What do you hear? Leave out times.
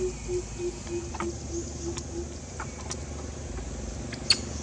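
An animal call.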